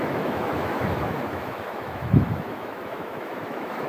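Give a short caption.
Small waves washing up on a sandy beach.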